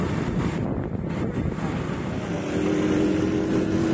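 Small motorcycle riding along a road, its engine running steadily under way with rumbling road noise. About three seconds in, a steady hum with a fixed pitch joins in.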